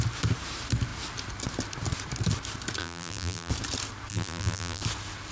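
Typing on a computer keyboard: light, quick key clicks at an uneven pace, several a second.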